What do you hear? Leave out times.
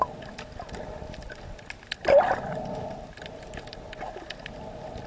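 Underwater ambience heard by a submerged camera.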